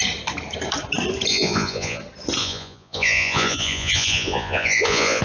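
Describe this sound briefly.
Badminton hall sounds: rackets striking shuttlecocks in sharp clicks and sports shoes giving short high squeaks on the court mats, scattered irregularly.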